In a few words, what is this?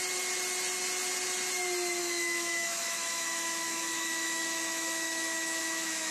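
vacuum cleaner motor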